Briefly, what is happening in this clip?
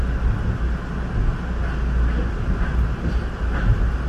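Metro-North commuter train running, heard from inside the passenger car.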